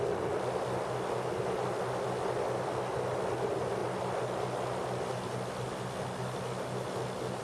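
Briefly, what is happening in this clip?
Engines and propellers of a Lazair twin-engine ultralight droning steadily in flight, heard from the open cockpit.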